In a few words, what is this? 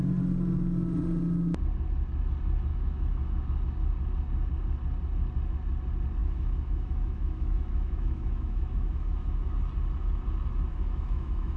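helicopter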